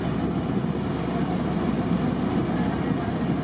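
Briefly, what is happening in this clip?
Wake and hull spray rushing past a glass-bottom tour boat under way, with wind buffeting the microphone.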